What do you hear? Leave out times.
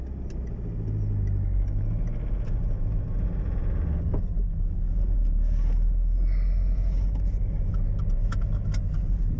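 Car engine and road noise heard inside the cabin while driving.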